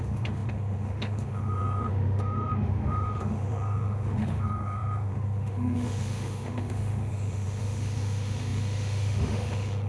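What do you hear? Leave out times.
Hydraulic excavator's diesel engine running steadily as the bucket trims a dirt slope.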